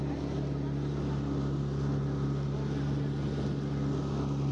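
Jet ski engine running steadily at an even pitch while the craft is under way, heard from the rider's seat.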